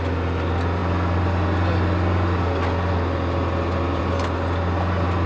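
Vehicle engine running steadily while driving slowly up a rough gravel track, a low hum with a couple of light knocks from the road surface, heard from inside the cabin.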